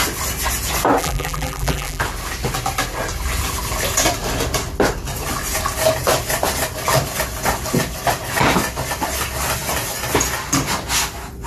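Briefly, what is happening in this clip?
Wire balloon whisk stirring thick béchamel white sauce in a stainless steel pot, scraping and clicking against the metal, with a few sharper knocks of the whisk on the pot.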